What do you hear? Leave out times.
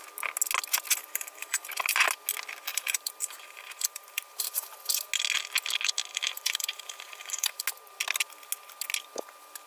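Hands unplugging cables and shifting a stereo amplifier's metal chassis about on a workbench: irregular clicks, knocks and light rattles.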